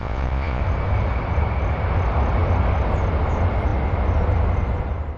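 Boeing 747 jet engines running as the airliner touches down and rolls out along the runway: a steady heavy rumble with a thin high whine held over it, cut off abruptly near the end.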